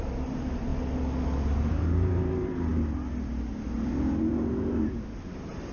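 Bass boat's outboard motor running at speed through a hard turn, with rushing wind. The engine note rises and falls, and the motor eases off about five seconds in.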